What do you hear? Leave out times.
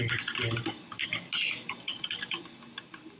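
Typing on a computer keyboard.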